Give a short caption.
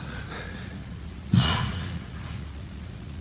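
A man breathing hard under exertion.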